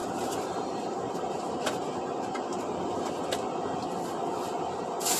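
Steady engine and road noise heard inside a truck cab crawling in a traffic jam, with a few light clicks and a short burst of hiss about five seconds in.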